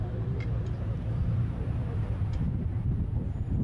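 A steady low rumble, vehicle-like, with faint indistinct voices and a couple of light clicks.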